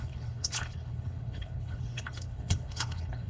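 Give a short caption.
Wet squelching and irregular dripping clicks as hands rub a raw whole chicken in lemon juice and fish sauce in a stainless steel bowl, over a steady low hum.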